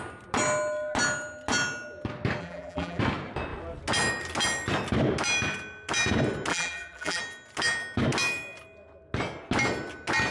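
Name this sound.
gunfire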